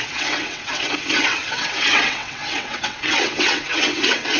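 Metal ladle stirring wet masala frying in oil in a steel pot: a steady sizzle and bubbling with repeated scrapes and clicks of the ladle against the pot.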